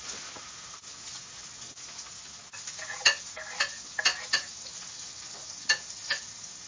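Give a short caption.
A kitchen knife cutting rolled dumpling dough on a marble pastry board, its blade tapping and scraping the stone in scattered sharp clicks, along with hands pressing and handling the dough.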